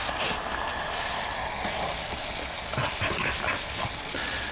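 Plastic containers of a self-heating hot pot being handled: a click at the start, then a few clatters and knocks about three seconds in as the inner food bowl is lifted out of the outer tray and set down. Under it runs a faint steady fizzing hiss from the heating pack, which is still reacting and giving off heat.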